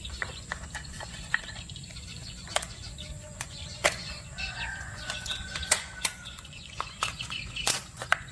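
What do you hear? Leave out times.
Sharp clicks and cracks of mud crab shell being handled and prised apart by hand, with knife and shell knocking on a wooden board, while birds call in the background.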